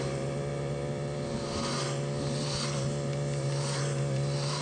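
Motorcycle engine running at a steady speed while riding, with hissing whooshes about once a second over it.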